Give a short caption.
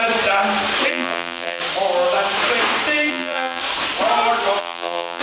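A crowd of voices singing together over a steady hiss of steam vented by the Man Engine, a giant mechanical miner puppet.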